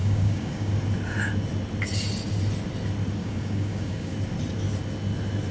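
Steady low electrical hum of a glass-door drinks refrigerator's cooling compressor and fan, with a short brushing noise about one and a half seconds in.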